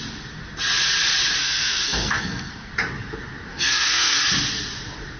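Compressed-air hiss from the pneumatic valves and cylinders of an automatic drum filling machine: a short burst, then two longer bursts of about a second each that start sharply and fade, with a couple of sharp clicks between them.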